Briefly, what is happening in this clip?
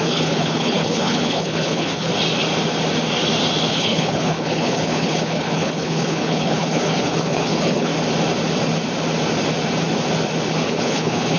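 Cessna 208 Caravan's Pratt & Whitney PT6A turboprop engine and propeller droning steadily in cruise, as heard inside the passenger cabin: a loud, even rumble with a strong low hum and a thin, steady high whine.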